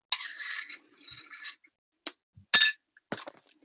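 Metal spoon scraping and clinking against a ceramic bowl during eating: two scrapes with a faint ringing tone in the first two seconds, then a few sharp clinks, the loudest just under three seconds in.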